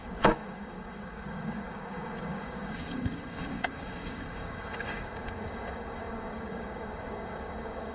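Honey bees buzzing steadily around an open hive. One sharp knock comes about half a second in, and a couple of lighter clicks follow a few seconds later as hive parts are handled.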